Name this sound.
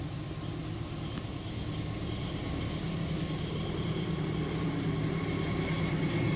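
passenger train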